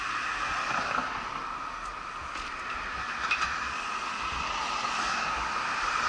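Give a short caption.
Cars passing on a city street.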